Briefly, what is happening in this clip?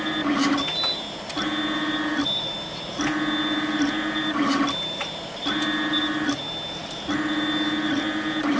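Prusa Mendel RepRap 3D printer's stepper motors whining as the print head moves.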